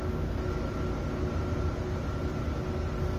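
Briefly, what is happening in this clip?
Inside a city bus on the move: a steady low drone of engine and road noise, with a constant thin whine held at one pitch over it.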